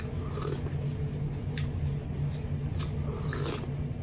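A person eating close to the microphone: chewing with mouth noises and a few short sharp clicks, the loudest under a second in. A steady low hum runs underneath.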